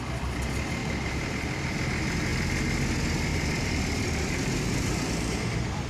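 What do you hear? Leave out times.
Street traffic noise with a continuous low rumble of passing vehicles.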